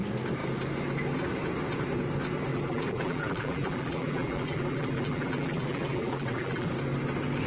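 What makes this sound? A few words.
electric motor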